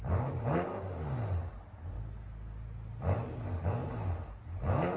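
BMW M6's 4.4-litre twin-turbo V8, mufflers deleted for straight pipe, free-revved on the lift through its quad tips. It gives quick blips that each rise sharply in pitch and fall back, in pairs near the start and again after a pause of about a second and a half, with the engine idling between them.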